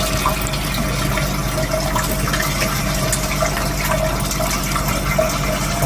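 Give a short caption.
Water running steadily from a bathtub faucet and splashing over a cat's head held under the stream.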